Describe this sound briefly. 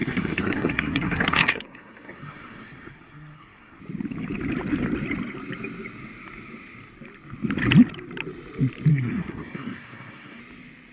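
Scuba diver breathing through a regulator underwater.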